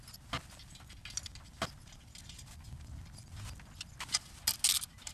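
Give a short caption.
Irregular light metallic clinks and taps from hand tools and a chrome moped exhaust pipe being handled while the exhaust is test-fitted to the frame.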